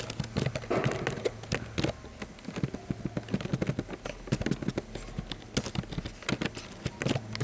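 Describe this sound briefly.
Computer keyboard typing: quick, irregular key clicks, some keys struck harder than others.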